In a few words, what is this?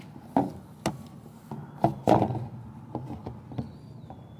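knocking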